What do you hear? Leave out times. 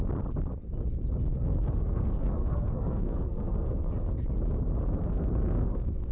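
Wind buffeting the camera microphone: a loud low rumble that surges and eases throughout.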